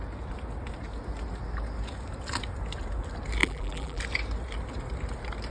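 German shepherd chewing and biting raw chicken, wet crunches and clicks at irregular intervals, with one sharper snap a little past the middle.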